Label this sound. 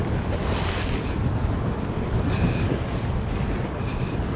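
wind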